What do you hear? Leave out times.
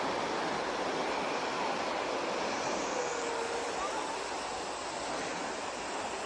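Sea surf breaking on a sandy beach.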